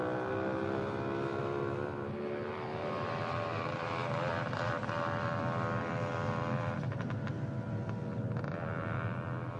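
Small two-stroke moped engine running steadily at high revs, its pitch dipping briefly about two and a half seconds in and then holding.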